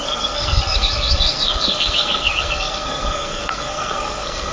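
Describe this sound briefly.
A small songbird singing.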